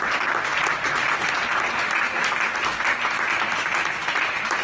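Spectators applauding, a dense steady clapping that follows the end of a badminton rally.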